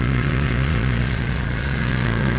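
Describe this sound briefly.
Side-by-side utility vehicle's engine running as it drives along a rough dirt trail, its note dipping and rising a few times with the throttle.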